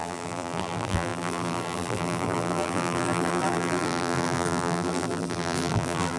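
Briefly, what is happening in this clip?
A vehicle engine running steadily over street noise.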